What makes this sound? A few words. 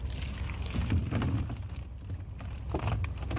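water splashing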